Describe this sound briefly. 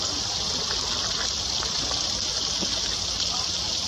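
Small water cascade running steadily over rocks, a continuous trickling and splashing, with a few faint ticks now and then.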